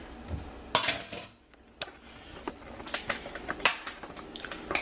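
Irregular light clicks and taps of kitchen utensils and dishes being handled during pizza making, with a brief lull about one and a half seconds in.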